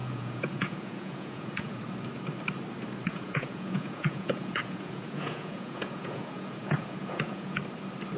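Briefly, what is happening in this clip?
Computer keyboard keystrokes: single key clicks in a slow, uneven run, as text is typed one key at a time.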